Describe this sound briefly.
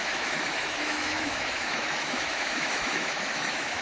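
Shallow mountain stream rushing and gurgling over rocks and stones in a steady, even flow.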